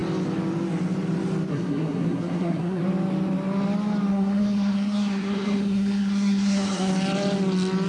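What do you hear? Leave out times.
Race car engines running hard on an ice-race track, several at once, their pitch rising and falling as cars accelerate and pass.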